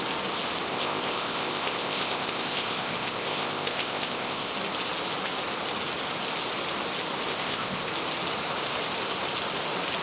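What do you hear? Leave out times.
Recorded rain ambience: steady rain, an even hiss that holds without breaks or changes.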